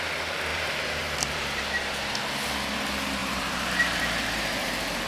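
Low hum of a car engine out on the road, fading out about four seconds in, over a steady outdoor hiss, with a couple of faint short chirps.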